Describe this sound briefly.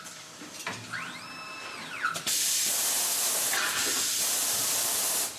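Automatic CNC machine processing aluminium mosquito-net frame profiles, running through its work cycle.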